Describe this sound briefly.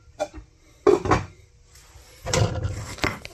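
Kitchen clatter.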